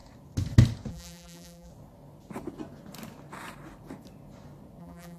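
Parts of a Weijiang W8606 Thunder Leader transforming robot toy being handled and fitted together. A sharp knock about half a second in is the loudest sound, followed by scattered light clicks and brief rubbing.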